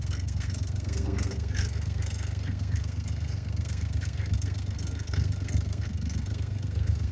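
Small van driving along steadily, heard from inside the cabin: a steady low engine drone with scattered light rattles and clicks from the body.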